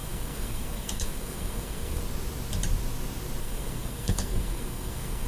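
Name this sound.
computer mouse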